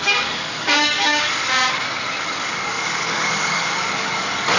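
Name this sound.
car horn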